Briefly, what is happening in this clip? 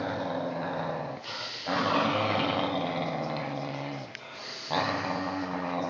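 Two whippets play-fighting, growling at each other in long drawn-out growls.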